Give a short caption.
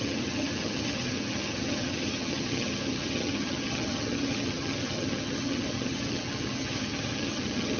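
Steady machine hum: a constant drone holding two low steady tones over an even hiss, unchanging throughout.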